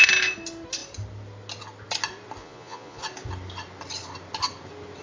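A spoon scraping and clicking against a small non-stick pan as coriander powder is stirred and heated, after a brief rush of noise at the very start.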